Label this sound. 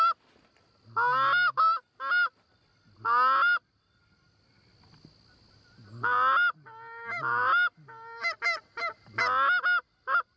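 goose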